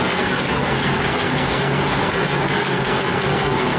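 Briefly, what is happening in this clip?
Nixtamal corn mill running steadily as it grinds cooked corn into masa: a dense mechanical running noise with fine rapid clatter over a low hum.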